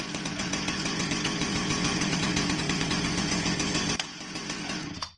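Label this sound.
chainsaw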